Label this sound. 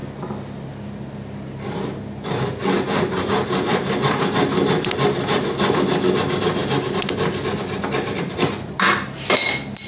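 hand saw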